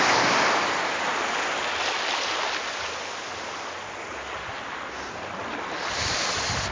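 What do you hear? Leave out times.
Small waves washing onto a sandy shore.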